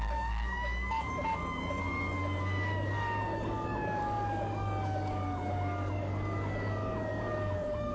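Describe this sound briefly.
Fire engine siren wailing over a steady low rumble of the truck. The siren's pitch rises and falls slowly.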